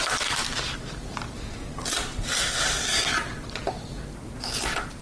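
Knife slicing through green onions on a cutting board: a few separate crisp cuts, spaced irregularly.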